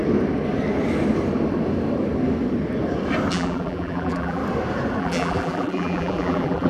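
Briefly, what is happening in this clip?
Steady rumbling background noise of a large terminal hall.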